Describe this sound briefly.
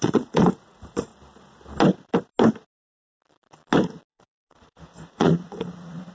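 Baseball bats smashing into a toy basketball hoop: about a dozen sharp whacks at an irregular pace.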